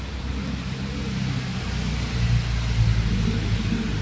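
A low engine rumble from a motor vehicle nearby, growing louder in the second half and easing off at the end, as of a vehicle going past.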